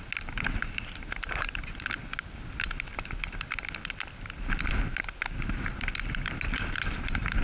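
Scattered raindrops tapping in sharp, irregular clicks, several a second, over a low wind rumble on the microphone.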